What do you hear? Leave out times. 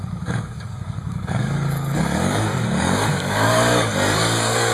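Arctic Cat Wildcat side-by-side's engine idling.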